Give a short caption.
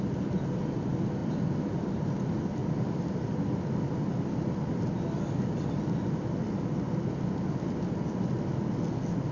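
Steady cabin roar of a Boeing 737 airliner in flight: engine and airflow noise heard from inside the passenger cabin during descent, with a faint steady hum on top.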